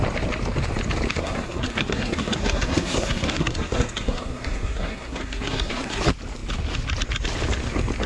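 Mountain bike rolling fast along a dirt singletrack, with wind on the microphone and a constant rattle of sharp clicks as sunflower stalks and leaves slap and brush against the handlebars and rider. One louder knock about five and a half seconds in.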